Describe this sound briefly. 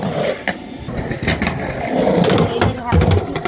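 A skateboard rolling on concrete and riding a small ramp, with repeated clacks and knocks of the board and wheels hitting the ramp and the ground, and voices now and then in between.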